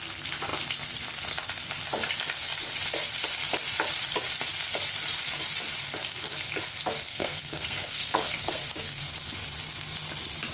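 Chopped ginger and garlic sizzling in hot oil with mustard seeds and dals in a non-stick pan: a steady sizzle. Over it come frequent short ticks and scrapes, thickest through the middle, as a spatula stirs the mixture against the pan.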